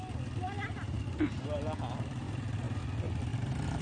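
Small motorcycle engines running steadily at low speed, a continuous low drone, with faint voices over it in the first second or so.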